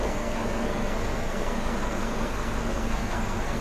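Steady hiss with a constant low hum, the sound of an aquarium air pump running and its air stone bubbling in the tank.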